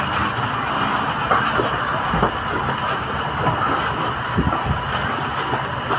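Steady din of a busy shop counter, with a few short knocks and rustles as goods are handled and bagged.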